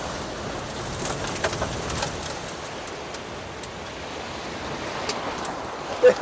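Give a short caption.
River water splashing and rushing as a Tesla-electric Land Rover Defender ploughs through a deep ford at speed, throwing up a bow wave; no engine note.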